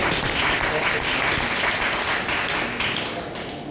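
Audience applauding: dense, irregular clapping that thins out and fades near the end.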